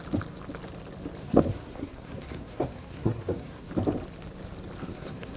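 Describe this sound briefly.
Chopped reindeer meat frying in a pan in melted reindeer fat, stirred with a wooden spatula: scattered short knocks and scrapes of the spatula against the pan over a faint sizzle.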